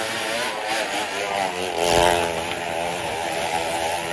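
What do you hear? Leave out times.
Motorcycle engine running hard as it laps the vertical wooden wall of a wall-of-death drum.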